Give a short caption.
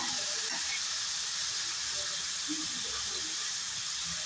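Boiled bottle gourd sizzling in hot oil in a wok, the sizzle slowly dying down.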